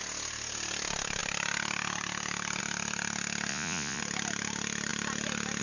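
An engine running steadily with a fast even pulse, coming in about a second in and holding at one pitch.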